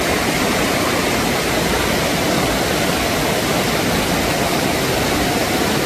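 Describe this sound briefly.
Shallow rocky mountain stream rushing over stones and riffles, a steady, even rush of water.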